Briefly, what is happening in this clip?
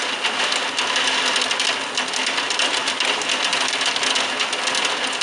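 Heavy thunderstorm rain falling on a tiled roof: a dense, steady hiss made of countless drop impacts, swelling and easing slightly with the gusts.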